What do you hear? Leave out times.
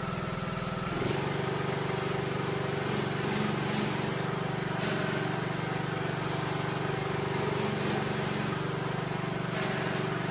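John Deere LA125 lawn tractor engine running steadily.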